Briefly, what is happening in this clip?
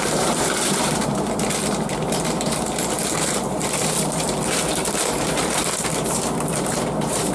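Clear plastic bag of small model-kit parts crinkling and rustling as it is handled, in irregular bursts that come and go.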